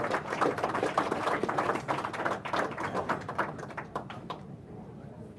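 A small audience applauding, a dense patter of hand claps that thins out and dies away about four seconds in.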